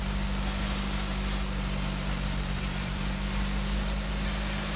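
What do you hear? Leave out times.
Kempang ferry's inboard engine running steadily under way, a constant low drone with noise over the top.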